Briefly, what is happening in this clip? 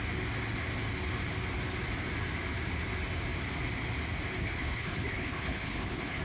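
TIG welding arc on carbon-steel pipe, running as a steady, unbroken hiss during the cap pass.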